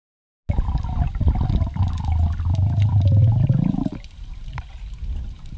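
Underwater recording of a spearfisher swimming: a loud low rumble of water moving around the camera, with a run of falling whistle-like tones for a few seconds. After that it drops to a quieter water hiss with scattered clicks.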